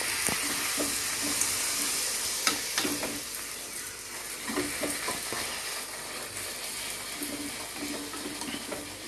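Stuffed maida puri deep-frying in hot oil in a kadai, sizzling steadily, with a few sharp clicks and knocks against the pan while it is turned and pressed.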